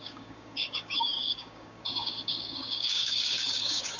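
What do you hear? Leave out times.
Scattered small clicks and faint rustling on an open microphone.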